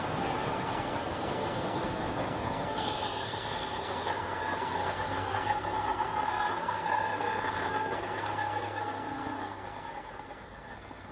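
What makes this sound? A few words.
truck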